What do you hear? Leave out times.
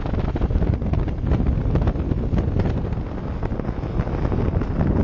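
Loud wind buffeting the microphone of a moving scooter: a rough, crackling rumble.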